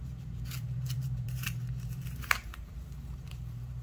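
A rolled cotton fat quarter being unrolled and handled by hand: soft fabric rustling with a few light scratches and one sharp click about two and a half seconds in, over a steady low hum.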